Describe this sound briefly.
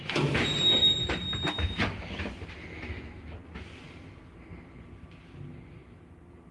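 Old Zremb passenger lift in operation.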